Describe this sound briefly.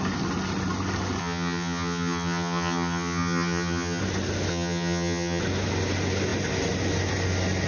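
Kubota DC-70 rice combine harvester running steadily while cutting rice: the diesel engine's even drone over the clatter of the header and threshing machinery.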